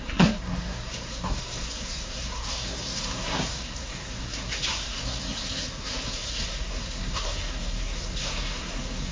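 Water running and dripping at a sink, with scattered small splashes and clinks and a sharper knock about half a second in, over a low steady hum.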